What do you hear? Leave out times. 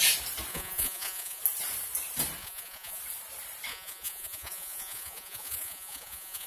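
Two young dogs playing and wrestling, with scattered scuffles and knocks and an occasional dog sound.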